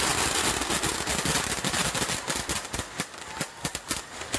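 Fireworks shells bursting overhead in a rapid barrage: a dense run of booms at first, then many fast, sharp crackling pops that thin out toward the end.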